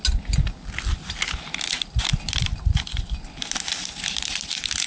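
Crinkling and tearing of a small wrapper in the hands, in bursts of crackle, densest about two seconds in and again near the end.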